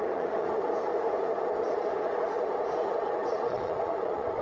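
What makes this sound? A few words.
train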